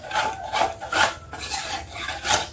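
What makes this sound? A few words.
spoon in bowl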